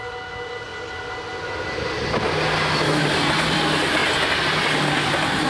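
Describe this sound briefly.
Level-crossing warning bells ringing steadily.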